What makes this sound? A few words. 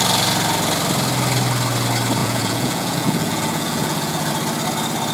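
truck engine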